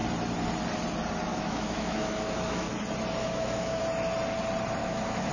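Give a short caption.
Maruti Agro Jumbo Tokri MA 7 thresher running steadily under load while threshing mustard, a loud continuous mechanical drone with a faint steady whine over it.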